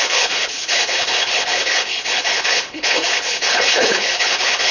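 Spirit box sweeping through radio frequencies: a steady hiss of static chopped into rapid, even pulses, with brief snatches of voice-like sound about three and a half seconds in.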